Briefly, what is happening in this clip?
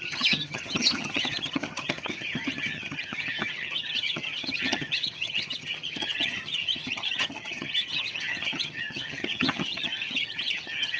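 A brood of young chicks peeping continuously, many short high-pitched calls overlapping without a break, with scattered soft taps.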